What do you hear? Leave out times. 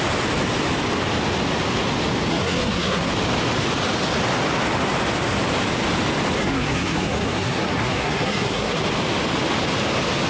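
Surf washing in over a rocky shore, with wind buffeting the microphone.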